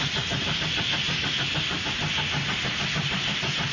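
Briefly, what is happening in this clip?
Steam locomotive working hard up a grade with a passenger train: fast, even exhaust beats over steam hiss, growing louder as it approaches.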